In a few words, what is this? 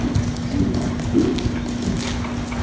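horse hooves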